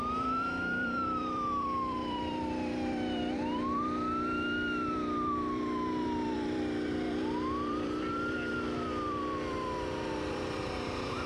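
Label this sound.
siren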